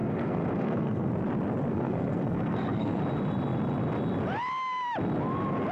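Loud wind rush on the microphone and vehicle running noise while riding along a dirt road. Near the end, two short high-pitched tones about a second apart cut through it.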